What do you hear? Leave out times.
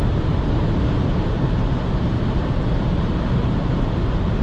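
Inside the cabin of a 2006 BMW 118i (E87, 2.0-litre four-cylinder petrol, automatic) at high autobahn speed: steady wind, tyre and engine noise.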